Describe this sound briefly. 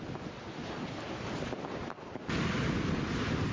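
Storm wind gusting hard and buffeting the microphone in a steady, heavy rumble.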